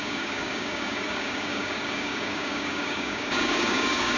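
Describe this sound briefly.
A black 120 mm PC cooling fan running at 2500 RPM, giving a steady rush of air with a faint whine.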